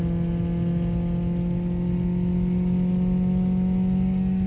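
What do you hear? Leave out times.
Car engine heard from inside the cabin, pulling hard down long straights with its pitch climbing slowly.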